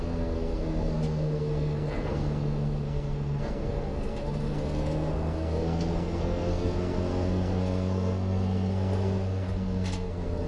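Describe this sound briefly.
Mk1 Ford Escort race car engine heard from inside the stripped cabin, running hard under load.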